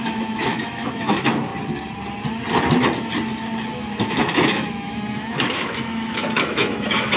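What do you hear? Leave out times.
A Volvo crawler excavator's diesel engine running steadily with a wavering hydraulic whine as it digs, over which come repeated short clanks and knocks.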